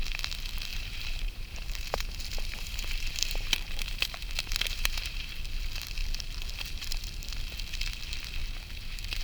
Sound effects > Natural elements and explosions
under the ice, lake ontario, hanlan's beach, canada
Recorded with a stereo hydrophone and a zoom h6. recording of winter melt underwater through a crack in the ice.